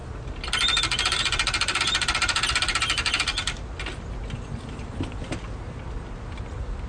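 Ratchet of a hive lift's hand winch clicking rapidly for about three seconds as it is cranked, starting about half a second in and stopping abruptly. A few faint knocks of the lift's metal frame follow.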